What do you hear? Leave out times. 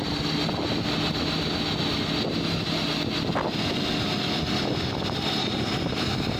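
Boat engine running steadily as the wooden fishing boat moves along under way, a constant low hum mixed with wind on the microphone and water rushing past the hull.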